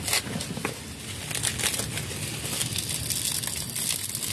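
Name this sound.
coconut husk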